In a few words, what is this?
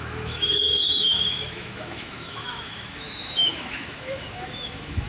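budgerigar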